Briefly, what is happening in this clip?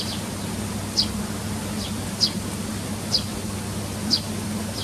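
Eurasian tree sparrows chirping.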